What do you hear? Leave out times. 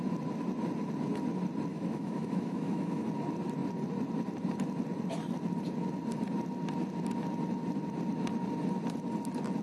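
Cabin noise of a jet airliner in flight: a steady rumble of engines and airflow with a steady whine on top that drifts slightly lower in pitch.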